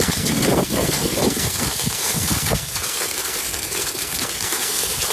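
Small hailstones coming down hard in a storm: a dense crackle of many small hits, with wind on the microphone. It is heaviest in the first three seconds, then eases a little.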